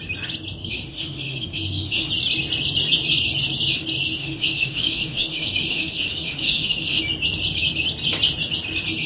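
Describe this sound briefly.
A flock of baby chicks peeping without pause, many high calls overlapping.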